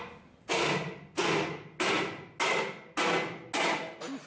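Hammer blows struck at a steady pace, about seven evenly spaced strikes, each ringing briefly, with a couple of lighter knocks near the end.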